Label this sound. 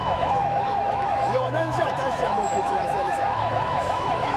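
police siren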